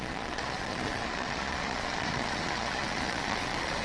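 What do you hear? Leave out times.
Sausage and vegetables frying in a skillet with a steady sizzle as canned diced tomatoes are poured over them.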